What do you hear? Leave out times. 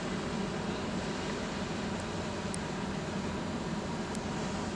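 Steady low mechanical drone of a large cruise ship's engines and ventilation fans as the ship moves slowly close by.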